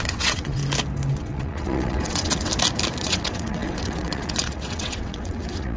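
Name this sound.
snack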